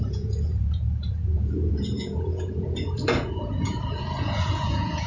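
Close-up eating sounds: a glass knocks down onto a table at the start, a spoon clicks against a bowl about three seconds in, with small wet mouth and slurping noises of soup being eaten in between.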